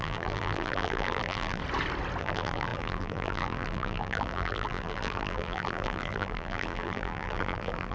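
Steady wash of water lapping against shoreline rocks, with scattered small clicks and ticks from handling the lip grip and scale.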